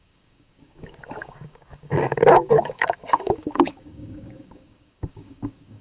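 Lake water splashing and gurgling around a handheld camera as it dips from the surface to just under the water, in irregular bursts that are loudest about one and a half to three and a half seconds in.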